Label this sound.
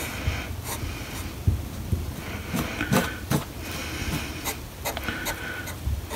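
paintbrush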